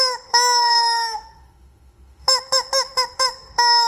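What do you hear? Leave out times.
Yellow rubber screaming chicken toy squeezed by hand over and over: a series of loud, pitched squawks, some in quick runs of short ones and a few longer drawn-out ones, with brief pauses between.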